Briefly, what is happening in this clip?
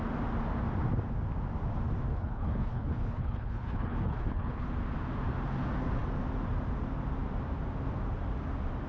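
A car driving at highway speed.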